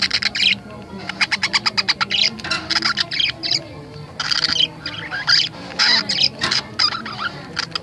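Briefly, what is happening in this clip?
Budgerigars chirping and chattering in quick, high-pitched runs of chirps, near-continuous with short pauses.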